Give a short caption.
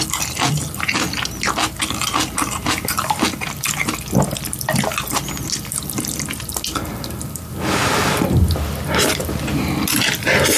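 Close-miked mouth sounds of eating instant ramyeon noodles and kimchi: wet chewing and smacking.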